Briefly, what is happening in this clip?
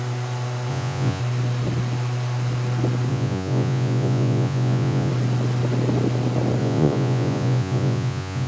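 Steady low hum of an electric appliance motor running in the room.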